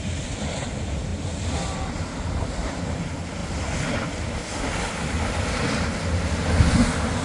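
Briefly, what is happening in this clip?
Wind buffeting the microphone over the rush of a cruise boat's churning wake.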